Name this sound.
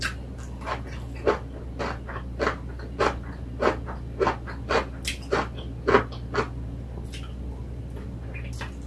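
chewing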